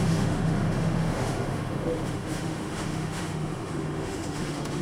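Nissan Diesel Space Runner RA city bus heard from inside the cabin: its diesel engine running with a steady low hum over road noise as the bus drives, getting a little quieter about two seconds in.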